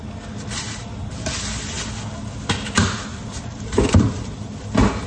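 Kitchen handling noise at the stove: a brief hiss, then a few sharp knocks and clacks of a seasoning container and cookware being handled, loudest in a cluster a little past three and a half seconds in.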